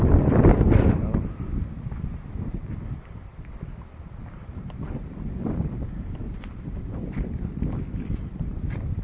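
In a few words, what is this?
wind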